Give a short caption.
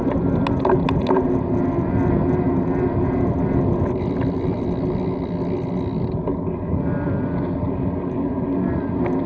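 E-bike rolling along a tarmac lane with a steady hum.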